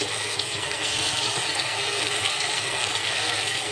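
Bananas deep-frying in hot oil in a wok, a steady sizzle with fine crackling.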